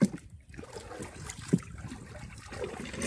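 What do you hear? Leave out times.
Water splashing and trickling as a bamboo pole is worked in the water beside a wooden boat.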